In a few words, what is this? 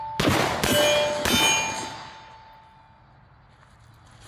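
gunshots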